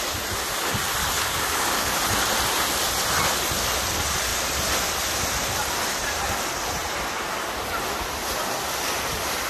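Steady rushing noise of wind buffeting the microphone over the wash of a busy outdoor swimming pool, with swimmers splashing.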